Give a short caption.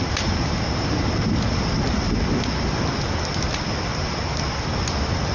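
Steady rain with several low rolls of thunder, mostly in the first two thirds. Under it runs a constant high chirring of crickets, with scattered sharp pops and ticks throughout.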